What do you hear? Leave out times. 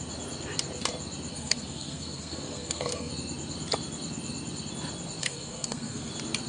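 Crickets chirping steadily, with a few scattered sharp clicks as rice batter is scooped by hand from a stone grinder into a steel pot.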